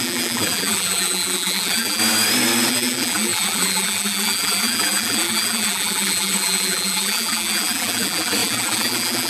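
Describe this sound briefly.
A tricopter's three motors and propellers whine in flight, heard close up from the phone mounted on the craft. The pitch wavers up and down throughout.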